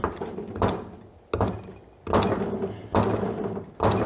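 Repeated tapping on a seized motorcycle brake master cylinder (1982 Honda GL1100 Gold Wing rear master cylinder) to drive the stuck, corroded inner parts out of the bore. There are about seven sharp knocks, roughly one every three-quarters of a second, each dying away quickly. Each tap moves the parts a little farther out.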